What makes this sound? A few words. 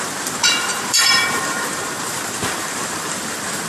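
dog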